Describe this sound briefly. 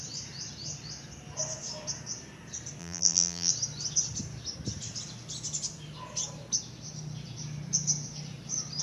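Small birds chirping in quick runs of short, high notes, over a steady low hum.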